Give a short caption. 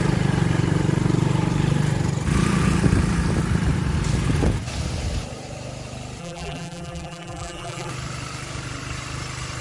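Motorcycle engines running on a rough dirt trail.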